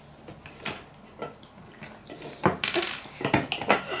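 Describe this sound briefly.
Plastic K'nex construction pieces clicking and clattering against each other and the wooden table as hands rummage through and fit pieces.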